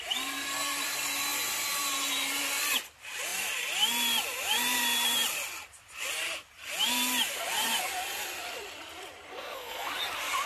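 Electric motor of a 1/10-scale RC Jeep Cherokee rock crawler whining under throttle, held steady for the first few seconds and then rising and falling in pitch in short throttle bursts, with a few brief breaks.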